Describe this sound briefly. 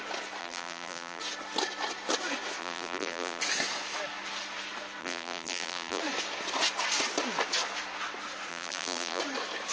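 A tennis rally on a clay court.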